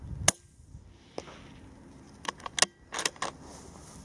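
A Bergara B14R .22LR rifle fires a single shot, a sharp crack about half a second in, followed by a fainter knock about a second later. Then comes a quick run of metallic clicks as the bolt is worked to eject and reload.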